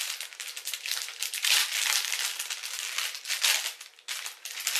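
Clear plastic packaging bag crinkling and rustling in quick irregular bursts as it is handled and opened.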